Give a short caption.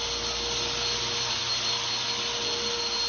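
Bissell PowerForce Helix bagless upright vacuum cleaner running steadily as it is pushed back and forth over carpet: a constant motor whine under a hiss of rushing air.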